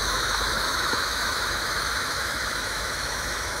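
OO gauge model train running on garden track: a steady rushing noise that slowly fades as it moves away.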